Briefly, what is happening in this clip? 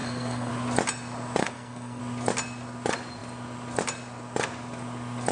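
Egg carton labeling machine running.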